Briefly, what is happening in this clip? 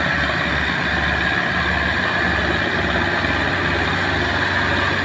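Sonalika DI 750 III tractor's diesel engine running steadily while the tractor sits deep in wet mud.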